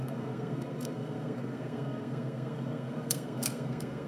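Sharp plastic clicks from a small toy car launcher being worked: a couple of faint ones early, then three sharp clicks close together near the end as the car is set off. A steady low hum runs underneath.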